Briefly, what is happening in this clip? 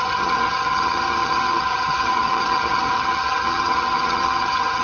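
A steady, droning mechanical hum.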